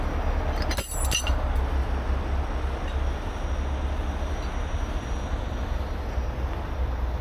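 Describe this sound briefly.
Heavy rotator tow trucks' diesel engines running steadily, with scattered clinks and knocks of recovery chain being handled.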